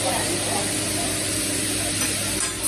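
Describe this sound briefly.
Fried rice, cubed chicken and steaks sizzling on a steel teppanyaki griddle, a steady frying hiss.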